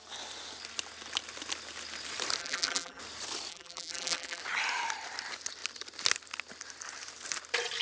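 Leafy vegetables being picked by hand, rustling and crackling: green onions pulled from the soil and cabbage leaves snapping, with many irregular sharp snaps.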